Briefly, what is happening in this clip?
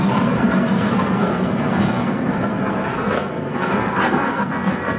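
Steady rumble of a moving vehicle with a continuous clatter of rattles, as heard from inside it while it drives along a street.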